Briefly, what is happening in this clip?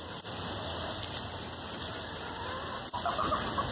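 Chickens clucking faintly.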